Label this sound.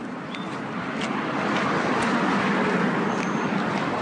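car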